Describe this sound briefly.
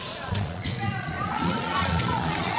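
Basketball game in a gym: the ball bouncing on the hardwood court and players' voices echoing through the hall.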